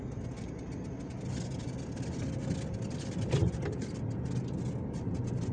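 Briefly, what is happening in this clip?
Car engine running steadily as the car drives slowly over a rough mud-and-stone dirt road.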